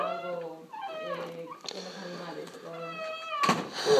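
A person's voice, faint and high-pitched, speaking with rising and falling pitch, away from the recording phone. A sharp bump near the end, louder than the voice.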